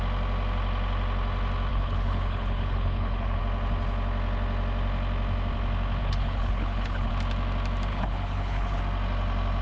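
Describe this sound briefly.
Tractor engine running steadily while it powers a rear backhoe digging soil.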